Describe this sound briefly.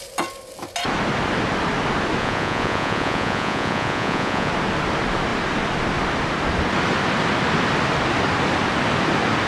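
Sausages sizzling in a frying pan on a small gas-canister stove, with clicks and scrapes of a spoon stirring them.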